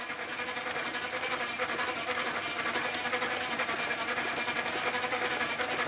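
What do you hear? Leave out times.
Old 1.5 hp Sattley hit-and-miss engine being spun over by a V-belt from a Farmall tractor in an attempt to start it: a steady, fast mechanical clatter of the running belt drive and engine.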